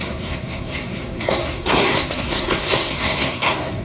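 A large serrated knife sawing through a pot roast held with metal tongs, the aluminum foil beneath crinkling: a few short noisy strokes in the second half.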